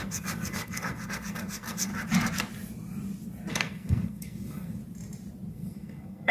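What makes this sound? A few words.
scratch card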